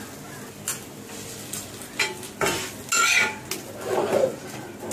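Metal spatula scraping and tapping on a flat tawa griddle as pieces of fried egg are lifted off it, a few separate clicks with the loudest scrape about three seconds in.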